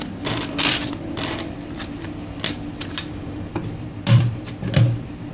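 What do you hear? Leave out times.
Irregular clicks, taps and light clatter of small plastic and metal parts of a vintage IBM Model F XT keyboard being handled and worked loose on a wooden table. A couple of sharper knocks come late on.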